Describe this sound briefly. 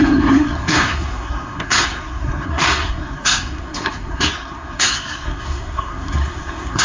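Shave hook scraping lead sheet at the joint around the base of a pipe sleeve, in irregular short strokes and clicks, cleaning the lead ready for lead welding.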